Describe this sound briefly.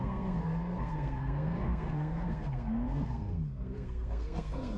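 Tuned 700 hp BMW M4's twin-turbo straight-six revving up and down in quick waves while the rear tyres squeal in a continuous drift, heard from inside the cabin.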